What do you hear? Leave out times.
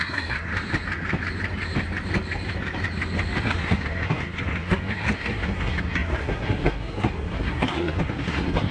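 Passenger coaches rolling past close by, their wheels clattering rhythmically over rail joints, over the steady low throb of the departing WDG3A's turbocharged 16-cylinder ALCO diesel engine under notched-up power.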